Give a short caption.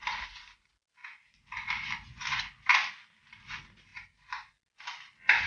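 A spatula stirring granulated sugar and honey in a plastic tub: irregular gritty scrapes against the tub's sides, broken by short pauses.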